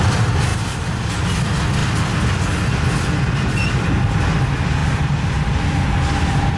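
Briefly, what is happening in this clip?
Double-stack intermodal well cars of a freight train rolling past on jointed rail: a steady loud rumble of steel wheels on the rails.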